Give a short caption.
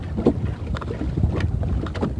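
Wind rumbling on the microphone on an open boat, with scattered knocks and rustles as a fishing net is hauled in by hand.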